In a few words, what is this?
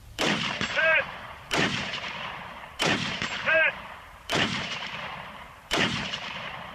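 rifle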